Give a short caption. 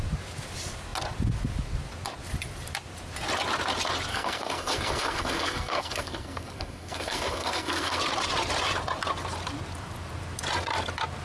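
Water sloshing in a metal wok around eggs, with many sharp clicks and knocks of a metal spoon and eggshells against the wok.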